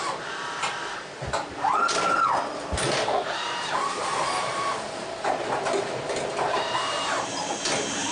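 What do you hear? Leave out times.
Three-spindle CNC machining centre running: repeated short whines that rise and fall in pitch as the axes and spindles move, over a steady hum, with sharp clicks and knocks scattered through.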